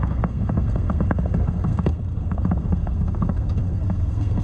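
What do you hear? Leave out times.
A vehicle's motor running steadily with a low hum under rushing noise as it moves along.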